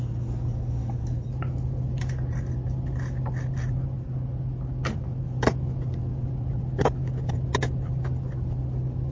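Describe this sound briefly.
Light metallic clicks, scrapes and rattles of a reassembled brass clock movement being handled and its wheels turned by hand, a check that everything spins freely without binding. The handling sounds are irregular and sit over a steady low hum.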